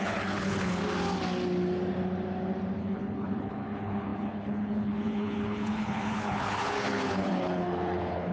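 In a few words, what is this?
race car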